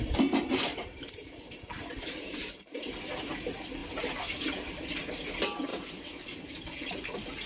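Close-up eating sounds: wet chewing and lip smacks along with hands squishing and mixing biryani rice. It is a dense run of small wet clicks, broken briefly about three seconds in.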